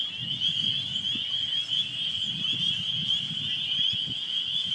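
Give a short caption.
Chorus of spring peepers: many frogs giving short, high, rising peeps at once, blending into a steady shrill ringing.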